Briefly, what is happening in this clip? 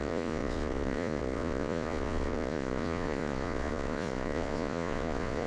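Steady whir and bubbling of aquarium air pumps and filters, over a low, even hum.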